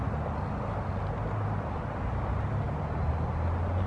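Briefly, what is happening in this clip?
Steady hum of road traffic.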